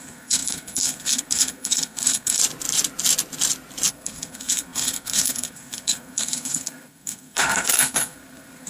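Knurled metal nut on a Hakko 907-clone soldering iron handle being unscrewed, its threads giving a fast run of small metallic clicks and scrapes. About seven and a half seconds in, the metal sleeve and tip slide off the ceramic heating element with a louder brief scrape, followed by two single clicks.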